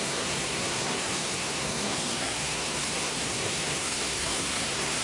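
The Düden Waterfall's cascades falling and rushing through the rapids below: a loud, steady rush of water.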